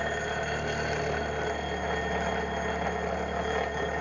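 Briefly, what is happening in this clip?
Bench grinder running steadily, its wheel grinding steel off the mushroomed poll of an old axe head to remove the burr.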